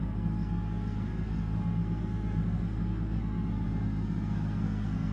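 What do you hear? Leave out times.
Tractor engine running steadily as it slowly moves a shed down a woodland track, getting gradually louder as it comes closer.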